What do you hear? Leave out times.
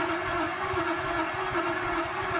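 A couple of knocks.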